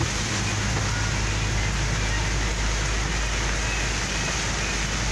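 Heavy monsoon rain on a vehicle's roof and windscreen, a steady hiss heard from inside the cabin over the low hum of the vehicle's engine.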